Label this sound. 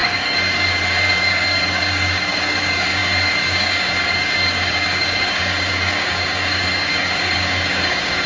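lathe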